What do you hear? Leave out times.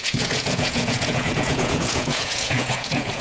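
Metallic transfer foil being scrubbed hard with a cloth against a sized surface: rapid, uneven rubbing and crinkling of the foil sheet.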